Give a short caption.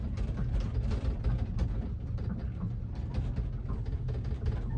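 Small children's ride train running with riders aboard: a steady low rumble with frequent light rattles and clicks.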